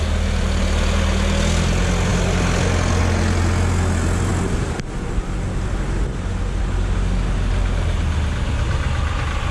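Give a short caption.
Vintage tractor engines running at low speed as the tractors drive one after another through a shallow water ford, a steady low drone over the wash of water around the wheels.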